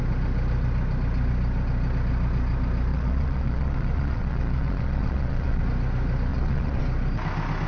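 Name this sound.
tractor engine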